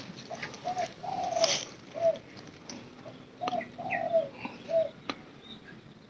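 Spotted dove cooing in two phrases, about half a second in and again about three and a half seconds in. Each phrase is a few short coos and one longer coo that falls in pitch. A few faint clicks come in between.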